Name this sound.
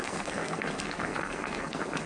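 simmering stew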